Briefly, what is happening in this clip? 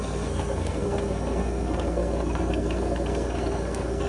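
6-inch bench grinder running, with a small metal part held in locking pliers against the spinning wheel. It makes a steady motor hum under a rough scraping rasp, and the high hiss drops back at times as the part is eased off the wheel.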